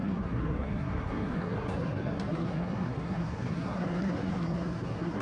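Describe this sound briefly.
Antonov An-178 twin-turbofan transport jet flying a steep banked turn overhead, its engines giving a steady, even rumble. A few sharp clicks cut through it.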